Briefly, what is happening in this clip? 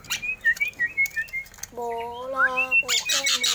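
Javan myna calling.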